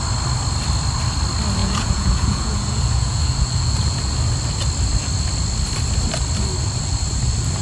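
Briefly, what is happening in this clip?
Insects, such as crickets, chirping steadily in a high-pitched chorus, over a low rumble of wind on the microphone.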